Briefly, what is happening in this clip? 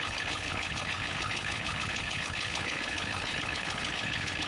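1988 Ford F-250's 7.3 L IDI V8 diesel idling with a steady, rapid knock, heard close up under the hood. The owner takes the knock for an engine fault.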